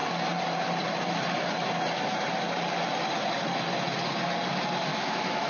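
Diesel engine of a Fiat 180 NT tractor unit running steadily at low revs as the articulated truck creeps and turns at walking pace, pitch edging up slightly near the end.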